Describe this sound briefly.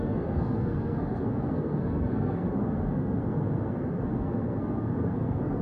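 Steady, muffled rumble of a tunnel car wash running, its water jets and spinning brushes working on the car ahead, heard through a closed car's cabin.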